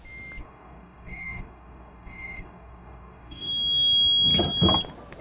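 Hotronix Fusion heat press timer beeping: three short beeps about a second apart, then a louder, longer beep marking the end of the 11-second press cycle. Near the end, a short clatter as the press is opened.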